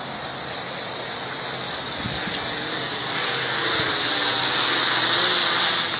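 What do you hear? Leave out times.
Quadcopter's electric motors and propellers buzzing as it flies back in overhead, growing steadily louder as it nears.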